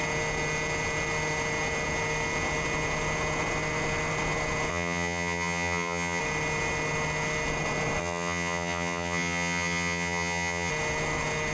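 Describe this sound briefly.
Electrafun RC plane's electric motor and propeller running in flight, heard from the plane's onboard camera: a steady whine of several held tones over a rush of noise.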